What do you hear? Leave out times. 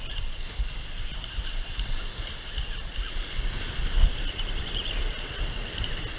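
Wind buffeting the microphone over the steady wash of surf breaking on rocks, with uneven low gusts throughout.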